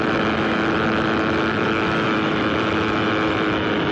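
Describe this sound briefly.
An aircraft engine droning steadily in flight.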